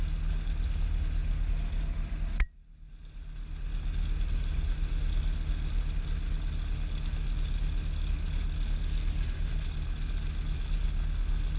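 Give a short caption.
Kolb FireFly ultralight's engine running steadily.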